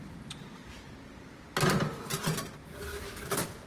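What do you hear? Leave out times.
Metal baking tray being put into an oven: a few light clicks.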